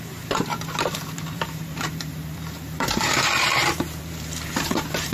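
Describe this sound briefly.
Irregular light clicks and knocks of small hard objects being handled.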